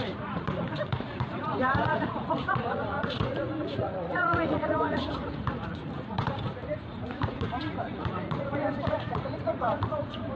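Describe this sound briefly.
A basketball bouncing on an outdoor concrete court, sharp irregular bounces all through, with players' voices calling out now and then.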